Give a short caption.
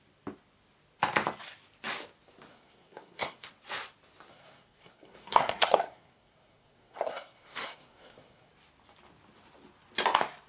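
Moulding sand being scooped into a wooden moulding box and rammed down around the pattern: irregular scrapes, pours and knocks from the plastic scoop and the rammer.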